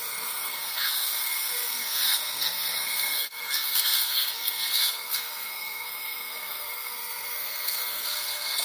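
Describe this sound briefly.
Dental suction hissing steadily with a faint steady tone.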